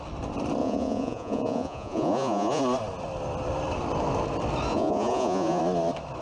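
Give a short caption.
Dirt bike engine revving hard and easing off over and over as the rider works the throttle along a tight trail.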